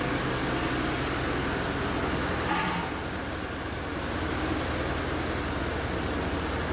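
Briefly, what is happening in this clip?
Diesel engine of an Ajax ARGO 4000 self-loading concrete mixer idling steadily.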